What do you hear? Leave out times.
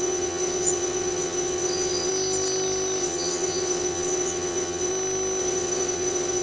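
Steady electrical hum and high whine from a nest-box camera system.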